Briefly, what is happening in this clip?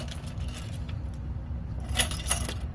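Keys jangling.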